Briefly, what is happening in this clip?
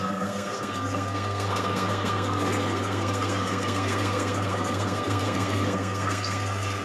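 Electric drain-cleaning machine running steadily, its motor humming as it spins a spiral cable into a clogged bathroom drain line.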